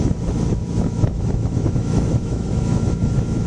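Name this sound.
motorboat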